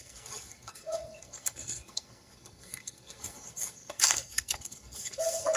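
A sheet of paper being folded in half and pressed flat by hand on a wooden table: faint rustling and scraping, with a louder crinkle about four seconds in.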